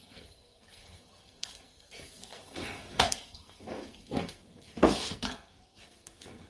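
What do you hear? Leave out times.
Metal cookware clattering and knocking: a lid coming off a boiling pot, and a wire skimmer scooping boiled greens out of the pot into a metal basin. Sharp knocks are scattered throughout.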